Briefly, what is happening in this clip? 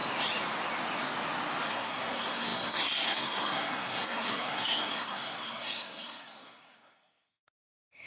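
Jungle babblers chattering: quick, repeated calls over a steady hiss of background noise.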